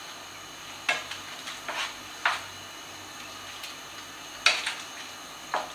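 Spatula knocking and scraping against a frying pan while stirring spinach leaves being softened, in scattered light strokes.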